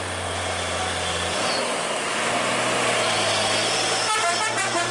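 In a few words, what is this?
truck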